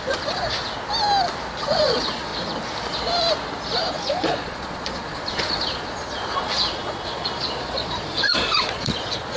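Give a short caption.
Golden retriever puppies whimpering and squeaking in short, high yelps throughout.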